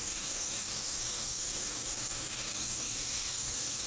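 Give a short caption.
Plasma cutter arc hissing steadily as a CNC torch cuts 22-gauge sheet steel; an Everlast PowerPlasma 50S running at its lowest setting of 19 amps. The hiss is high and even, with no pauses.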